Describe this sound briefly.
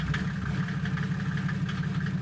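Mercedes OM606 straight-six turbo diesel, swapped into a Land Rover Defender, starts up and settles into a steady idle with an even, rhythmic beat.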